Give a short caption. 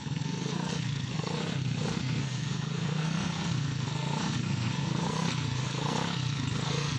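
Dirt bike engine running at low revs, its pitch rising and falling with light throttle.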